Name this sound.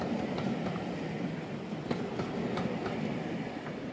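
steam train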